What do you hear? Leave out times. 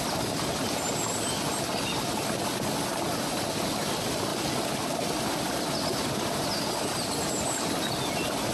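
Steady rush of running water.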